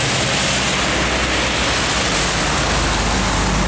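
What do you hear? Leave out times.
Heavy rain and traffic on a wet highway: a steady hiss of rain and tyre spray, with the low drone of heavy trucks' engines that swells and fades several times as they pass.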